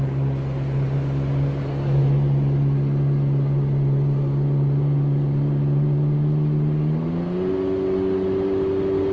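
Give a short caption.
Sea-Doo Shuttlecraft jet boat's two-stroke engine running steadily under way.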